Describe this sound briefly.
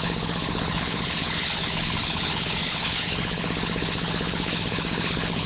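Stationary engine driving a table circular saw by belt, running with a rapid, steady thudding pulse while the blade rips a sengon plank with a high cutting whine.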